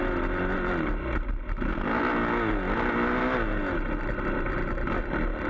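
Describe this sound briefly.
Dirt bike engine heard close up from the bike, revving up and dropping off again and again as the rider works the throttle and gears through the track's jumps and turns.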